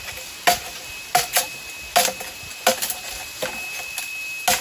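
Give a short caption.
Metal-bladed hand hoe chopping into packed clay soil while digging a pit.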